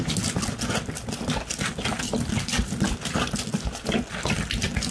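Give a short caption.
Liquid poured from a jug splashing onto grout sponges in a plastic tub, the suds fizzing and crackling as they build.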